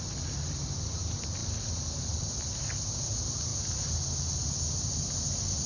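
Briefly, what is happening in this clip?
Steady high-pitched chorus of insects such as crickets, unbroken throughout, over a low steady rumble.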